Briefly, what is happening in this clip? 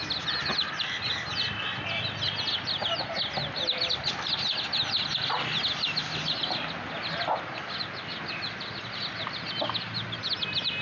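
Aseel chicks peeping in a constant run of quick, high notes, with hens clucking among them.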